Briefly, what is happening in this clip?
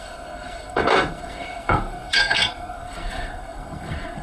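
Scattered knocks and clinks of V-belts being worked by hand onto the stepped metal pulleys of a pillar drill.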